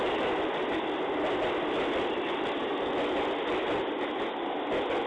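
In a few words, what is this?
electric train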